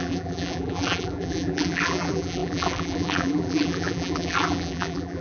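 Wooden spatula stirring and scraping thick sooji upma around a pan in short, irregular strokes, over a low steady hum.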